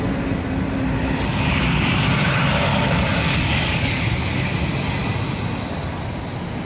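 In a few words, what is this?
bus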